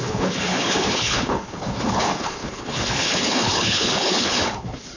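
Small electric motors and plastic gearing of Lego combat robots whirring as they drive and shove each other, in two long stretches, with clicks and knocks of plastic parts near the end.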